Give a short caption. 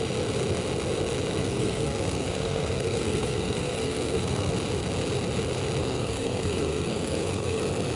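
Self-shielded flux-cored arc welding run with correct wire feed speed, voltage, contact-tip-to-work distance and travel speed: a steady, even crackling arc as the wire is dragged along the joint.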